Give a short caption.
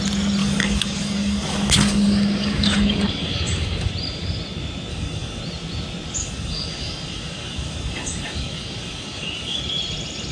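Birds chirping in the background of quiet outdoor ambience, with a few sharp clicks and knocks from handling a fishing rod and reel.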